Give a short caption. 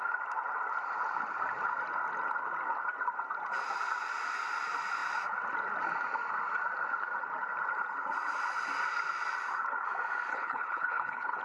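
Underwater sound on a scuba dive.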